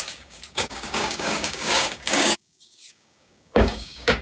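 Box cutter slicing through the tape and cardboard of a flat-pack furniture box, a scraping rasp lasting about two seconds. Near the end come two dull thumps as the opened cardboard box is handled, the first the loudest.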